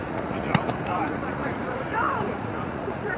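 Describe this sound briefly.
A roundnet game.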